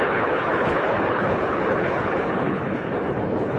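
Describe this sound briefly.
Twin-engine jet airliner's turbofan engines at takeoff thrust.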